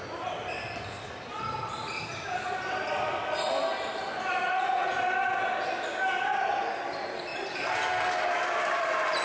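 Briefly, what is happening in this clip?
Basketball being dribbled on a hardwood gym floor, with players' and spectators' voices echoing in a large hall.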